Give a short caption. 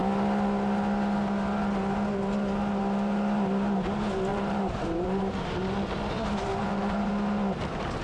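Can-Am Maverick X3's turbocharged three-cylinder engine running hard at a steady high pitch, heard from inside the cab. Several times the pitch drops briefly and climbs back as the throttle comes off and on again, over a constant rush of wind and dirt.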